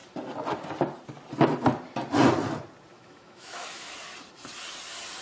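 Hands rubbing and scraping on a stretched painting canvas and its strip of masking tape: a few scuffs in the first half, then a steadier rubbing hiss in the last two seconds as the tape is pressed down. The pressing seals the tape's edge so the paint won't creep under it.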